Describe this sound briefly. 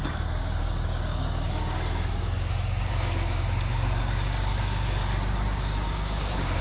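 Diesel engine of heavy earthmoving machinery running steadily with a deep low drone.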